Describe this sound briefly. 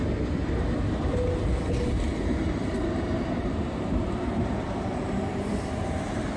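Lowa ET54 tram and trailer taking a curve.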